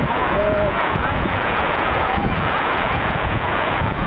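Creek water rushing steadily down a narrow sandstone water chute, with people's voices and calls over it.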